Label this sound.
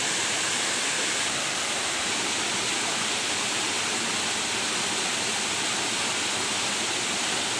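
waterfall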